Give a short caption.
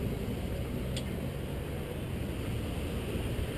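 Street traffic at an intersection.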